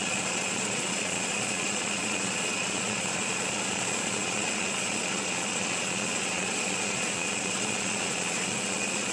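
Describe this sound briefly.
FMB Omega semi-automatic hydraulic band saw running, its blade cutting through solid bar stock: a steady hum with a high whine that holds unchanged throughout.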